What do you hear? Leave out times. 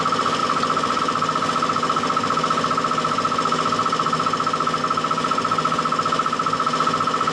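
Socket-tool work on the engine-mount bolts under the car: scattered metal clicks and knocks.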